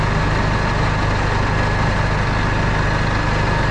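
Flatbed tow truck's engine idling steadily, an even low hum with no change in pitch.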